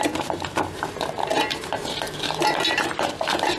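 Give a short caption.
Chopped raw carrot pieces tumbling from a plastic bowl into a stainless steel mixer-grinder jar: an irregular run of light knocks and clatters against the metal.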